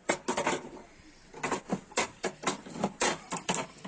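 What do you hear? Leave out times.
Pliers gripping and turning a screw on the steel burner bracket of a gas stove, a series of sharp, irregular metal clicks and scrapes as it is tightened.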